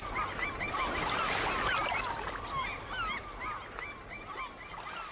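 Many seagulls calling in short, overlapping cries over the hiss of ocean surf, fading out toward the end.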